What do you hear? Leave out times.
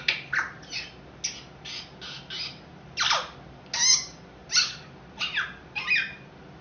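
African grey parrot vocalizing: a quick run of short clicks and chirps.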